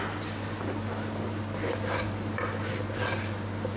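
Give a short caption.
Kitchen knife cutting through a raw carrot onto a wooden chopping board.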